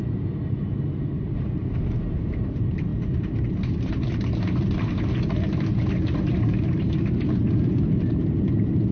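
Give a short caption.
Boeing 747-400 jet rolling after landing, heard from inside the cabin as a steady low rumble.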